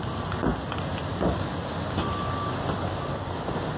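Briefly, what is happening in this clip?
Footsteps on wooden porch steps.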